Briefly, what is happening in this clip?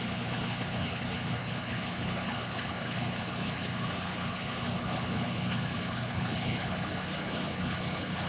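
Honda gasoline engine of a portable generator running steadily at its governed speed.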